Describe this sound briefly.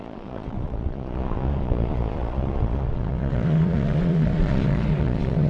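Wind and water noise against a small boat.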